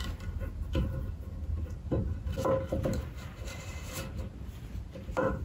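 A few soft wooden knocks and taps in a near-quiet room as a wooden hanging bar on a string is handled against a wall. The loudest knock comes about five seconds in.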